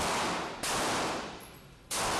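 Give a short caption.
Handgun shots at an indoor range, about twenty single shots, each with a short echoing ring.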